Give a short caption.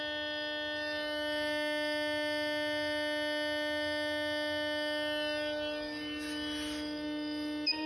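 Ferrite-core copper coil driven by a 300 Hz square wave, giving a steady buzzing tone rich in overtones.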